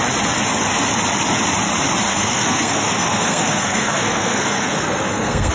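Small woodland stream running steadily over rocks and little cascades. Near the end, low rumbling bumps on the microphone cut in as the phone is moved.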